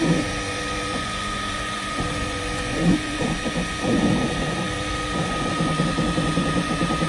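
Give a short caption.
Ultimaker 3 Extended 3D printer printing.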